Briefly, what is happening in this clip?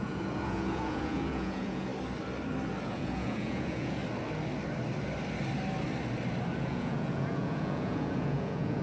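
A pack of 358 modified dirt track race cars running at racing speed, their V8 engines making a loud, continuous drone that rises and falls as the cars pass.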